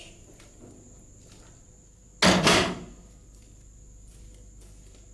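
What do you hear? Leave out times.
A wooden door is pushed shut with one loud bang.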